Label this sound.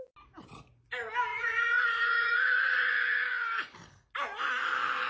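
dog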